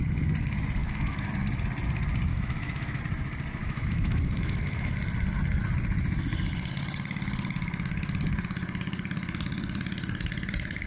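Long-tail boat engine running under way, a steady low pulsing drone with a higher-pitched component that climbs near the end as the boat speeds off.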